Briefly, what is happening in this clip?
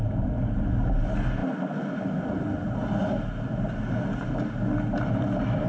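Ice hockey game noise in an indoor rink: a steady low rumble.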